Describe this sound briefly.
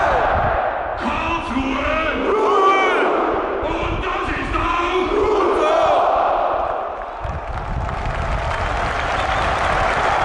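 Large football stadium crowd shouting and chanting in celebration of a goal.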